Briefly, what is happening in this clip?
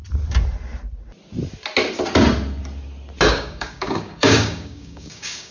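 Fabric rustling as bedding is stuffed into the drum of an Electrolux front-loading washing machine.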